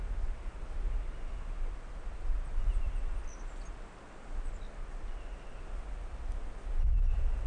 Soundscapes > Nature
Bear slurping from mud puddle
Yup, a Coastal Brown Bear slurping up a drink from a mud puddle at Silver Salmon Creek, Alaska
Bear, Animal, Eating